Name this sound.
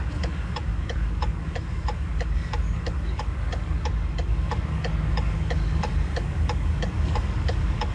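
ticking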